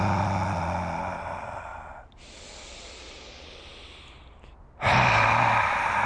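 A man breathing out loudly through an open mouth on a voiced "haa", a lion's-breath exhale of breathwork, twice: each exhale begins with his voice and fades into a breathy rush. Between them comes a quieter, longer inhale.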